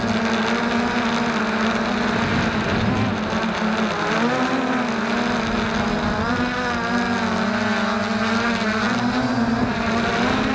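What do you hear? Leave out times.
FreeX Skyview quadcopter's motors and propellers whining steadily in flight, heard from its onboard camera. Its pitch wavers up and down now and then as it flies.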